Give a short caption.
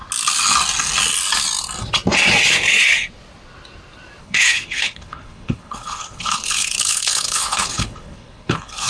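Paper and double-sided tape being handled at close range: irregular bursts of rustling and crackling as cardstock is folded, pressed and taped, with a few sharp taps.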